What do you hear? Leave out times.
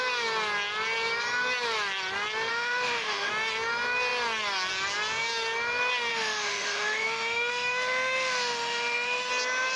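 Handheld electric power tool cutting along a timber plank, its motor whining steadily, the pitch dipping and recovering again and again as it bites into the wood.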